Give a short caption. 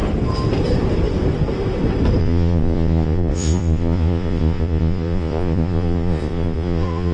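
Passenger train running on the track, heard on board: a loud, steady rumble of wheels on rails, broken by irregular sharp clicks as the wheels pass over rail joints.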